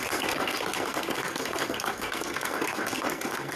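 A small audience applauding, with many quick hand claps in a small room.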